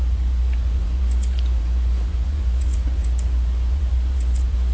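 A handful of faint computer mouse button clicks, several in quick pairs, over a steady low electrical hum on the recording.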